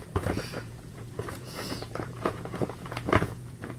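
A cardboard toy box being handled: scattered light taps, scrapes and rustles, the sharpest about three seconds in, over a faint steady low hum.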